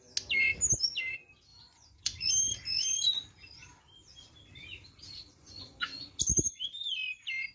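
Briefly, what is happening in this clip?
Hill blue flycatcher singing: short clear whistled phrases with quick up-and-down slides, repeated with pauses between them.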